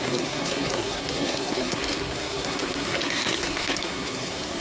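Campfire crackling over a steady hiss, with scattered small pops.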